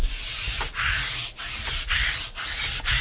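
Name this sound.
lint roller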